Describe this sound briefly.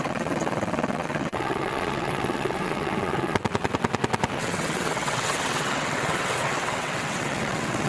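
AH-64E Apache attack helicopter running, its twin turboshaft engines and main rotor steady but changing abruptly in character several times.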